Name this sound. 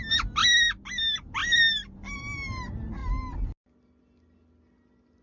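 puppy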